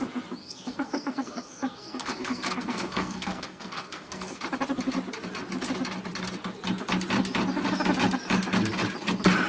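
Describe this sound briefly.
A ferret moving about a shelf and a cardboard box: a busy, irregular patter of light scratches, taps and rustles.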